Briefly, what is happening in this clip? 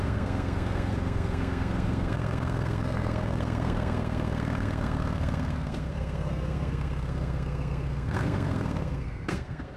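2020 Harley-Davidson Sport Glide's Milwaukee-Eight V-twin running steadily through a Jekill & Hyde exhaust while under way.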